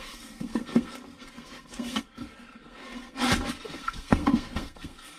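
Cardboard box being opened by hand: the lid and flaps scrape and rustle, with a few light knocks. The scuffing is loudest for about a second past the middle, as the lid comes up.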